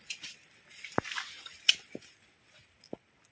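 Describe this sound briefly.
Tomato plants being pruned of their leaves: scattered sharp clicks and snaps of leaf stems coming off amid rustling foliage.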